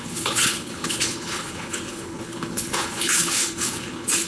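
Boiled crawfish being twisted apart, peeled and sucked: several short wet squelches and slurps, the loudest about three seconds in, over a faint steady hum.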